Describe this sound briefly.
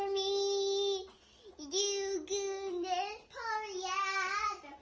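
A toddler girl singing unaccompanied in a high voice, in four short phrases separated by brief pauses.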